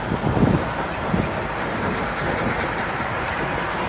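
Road traffic noise from tractor-trailer trucks driving past close by in the next lane: a steady noise of engines and tyres.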